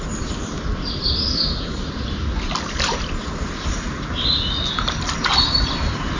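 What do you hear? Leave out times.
A songbird singing short, repeated phrases over a steady low outdoor rumble, with a few brief clicks in between.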